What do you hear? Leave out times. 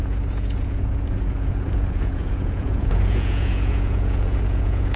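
A boat's engine running steadily, a loud low drone heard on board, with a few scattered sharp clicks.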